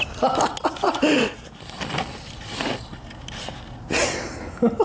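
A person's wheezing laughter and gasping breaths in short outbursts, with a few sharp clicks.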